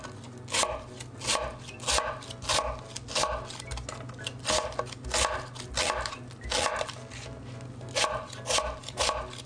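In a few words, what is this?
knife chopping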